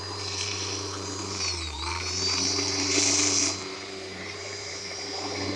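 Bissell Lift-Off upright vacuum cleaner running, its motor hum and whine sagging briefly in pitch about one and a half seconds in and then recovering, with a rush of air. The motor is straining and weak, which the owner takes for a motor at the end of its life.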